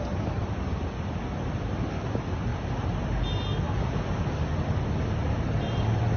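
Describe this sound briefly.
Steady roar of a muddy flash-flood torrent rushing past.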